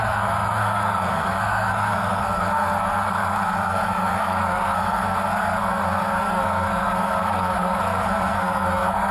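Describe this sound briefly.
Multirotor drone's motors and propellers running steadily in flight, heard close up through the camera it carries: a steady high whine over a low hum, its pitch wavering slightly.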